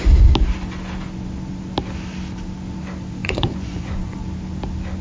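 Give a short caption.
Stylus tapping on an iPad's glass screen: a few scattered faint clicks over quiet room tone.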